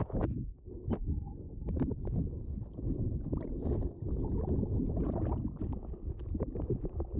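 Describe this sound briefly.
River water splashing and gurgling close by.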